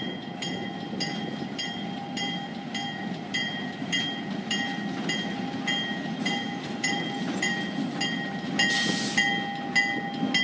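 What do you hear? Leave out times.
Railroad grade-crossing bell ringing in an even, rapid rhythm. Under it.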